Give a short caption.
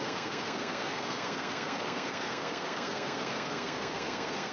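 Whitewater river rapids rushing over rocks: a loud, steady wash of water noise.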